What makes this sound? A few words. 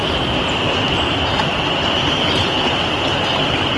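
woodland ambience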